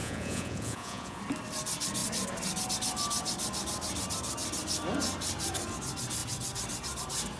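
Handheld nail file rubbing back and forth across fingernails in quick, regular strokes, shaping the nails. The strokes are strongest from about one and a half seconds in until about four and a half seconds in.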